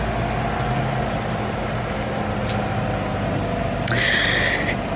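A car's engine running with a low, steady hum as the car pulls away. A short hiss comes about four seconds in.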